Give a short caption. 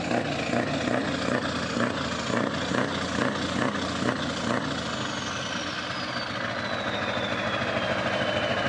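Scania R500 V8 diesel truck engine running.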